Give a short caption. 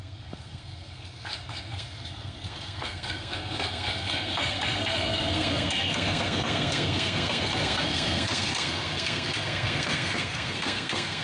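Korean-built EMD diesel-electric locomotive hauling a metre-gauge passenger train at speed.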